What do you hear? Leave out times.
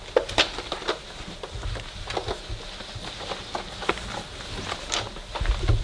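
Three-week-old Weimaraner puppies moving and tussling on a fabric blanket: irregular light pattering, scratching and rustling of paws and claws on the bedding, with scattered sharper clicks.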